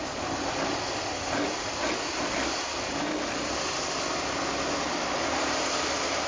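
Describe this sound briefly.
Heavy diesel engine of a multi-axle off-road trial truck working under load as it climbs rough, steep ground, its note steady but shifting slowly in pitch.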